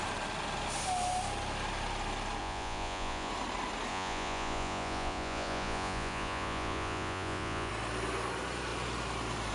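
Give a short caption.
Steady road traffic noise.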